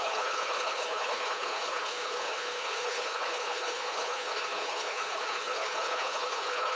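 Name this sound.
angle grinder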